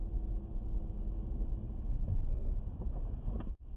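Steady low rumble of engine and tyre noise on a wet road, heard inside the cabin of a car driving at moderate speed. The sound cuts out for an instant near the end.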